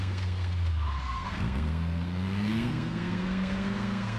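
A drifting car's engine revs, rising in pitch from about one and a half seconds in, while its tyres skid and squeal on wet asphalt.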